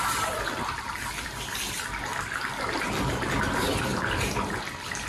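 Two people eating from rice bowls with chopsticks: wet chewing and slurping noises and light clicks of chopsticks against the bowls, over a steady hiss.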